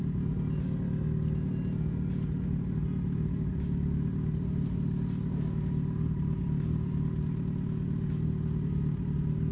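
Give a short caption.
A vehicle engine idling steadily: an even low hum that does not change, with a few faint clicks and knocks over it.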